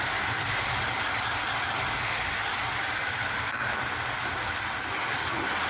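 Coarsely ground tomato sizzling steadily in hot oil in a kadhai as it is fried and stirred, over a low steady hum, with one sharp knock about three and a half seconds in.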